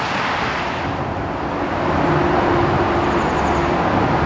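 Motorway traffic: a steady rush of passing cars and trucks that grows a little louder about two seconds in, with a steady low hum joining in the middle.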